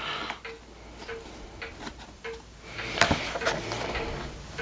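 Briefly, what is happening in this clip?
Petrobond oil-bonded moulding sand being spooned into a moulding flask.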